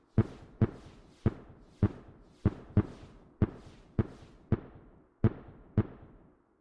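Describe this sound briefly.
Fireworks bursting.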